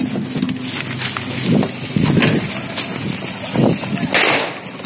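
A single loud gunshot about four seconds in, over shuffling movement and low voices, during an exchange of fire.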